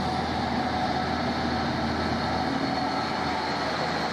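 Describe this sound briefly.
Diesel engine of a Class 153 Sprinter multiple unit (Cummins underfloor diesel) running at the platform.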